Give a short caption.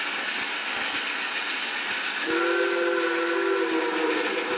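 Texas State Railroad No. 300, a 2-8-0 steam locomotive, working up a grade with a steady rush of exhaust.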